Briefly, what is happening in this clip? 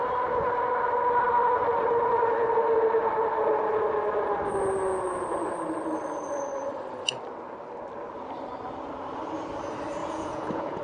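2018 Rad Power RadRover electric fat-tire bike riding along pavement.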